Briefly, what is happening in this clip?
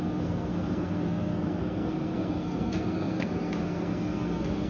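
JCB backhoe loader's diesel engine running steadily while the machine digs and loads soil.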